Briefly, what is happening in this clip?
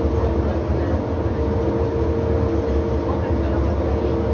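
Turin Metro VAL rubber-tyred automatic train heard from inside the car.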